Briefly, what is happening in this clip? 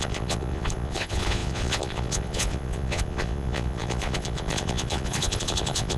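Hand socket ratchet clicking in quick runs as the bolts of a truck's rear bump-stop bracket are worked loose, with the odd clink of the socket and extension against the bolt.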